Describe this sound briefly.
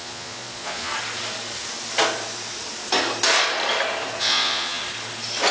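Sheet metal clanking and knocking on a Pedrick rotary compression bending machine as a truck fender is clamped and bent: several sharp knocks with short bursts of hissing after some of them, over a low machine hum.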